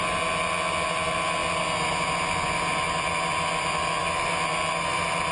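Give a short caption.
Tricopter's three electric motors and propellers running in flight, heard from the onboard camera: a loud, dense whine of several steady tones that drift up and down in pitch as the motor speeds change. The motors run without cutting out.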